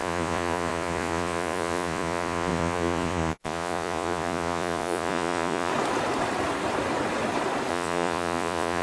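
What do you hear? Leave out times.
Rocky creek running over stones: a steady rush of water.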